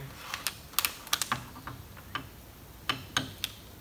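Small metal parts of an SKS rifle clicking and tapping as they are handled and fitted at the receiver: a quick run of clicks in the first two seconds, then a few more a little after three seconds.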